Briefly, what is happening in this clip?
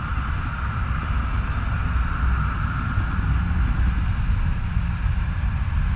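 Boeing 737-800 jet engines at taxi power as the airliner taxis past and turns.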